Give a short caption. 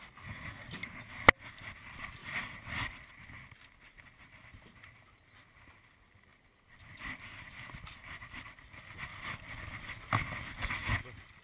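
Water rushing and splashing around a drift boat going down a river, coming in uneven swells of noise.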